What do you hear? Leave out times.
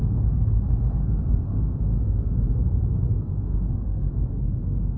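Motorcycle engines running on the move under a heavy, continuous low rumble, with engine notes coming and going.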